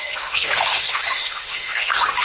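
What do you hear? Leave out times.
River water trickling and bubbling, with a steady, high-pitched pulsing trill of night insects over it.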